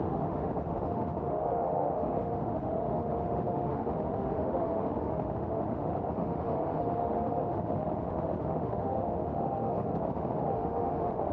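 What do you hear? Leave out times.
Car being driven: a steady drone of engine and tyre noise heard from inside the cabin, with a mid-pitched hum that wavers slightly but never breaks.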